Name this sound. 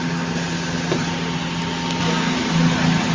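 motor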